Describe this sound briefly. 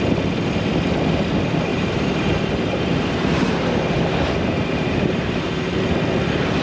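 Motorcycle engine running at a steady cruising pitch under a constant rush of riding wind.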